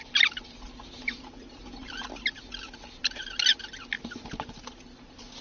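Gloved hands pressing and patting potting soil around a replanted ginger plant in a pot, making short scratchy rustles in bursts, most of them near the start.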